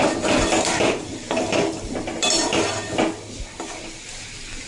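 Metal spatula stirring and scraping thick, spiced potato and jackfruit pieces around a metal kadai, with irregular scrapes and knocks against the pan. The strokes thin out after about three seconds.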